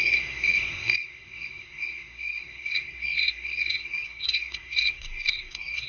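Crickets chirping at night: a steady high chirp pulsing about two to three times a second, joined about halfway by a second, faster chirping with short clicks.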